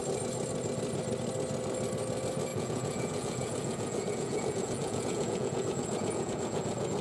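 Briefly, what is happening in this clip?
M1A1 Abrams tanks running.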